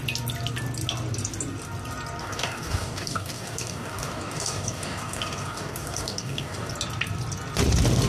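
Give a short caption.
A thin stream of water from a tap trickling and splashing onto a tiled floor, with many small scattered drips and splashes.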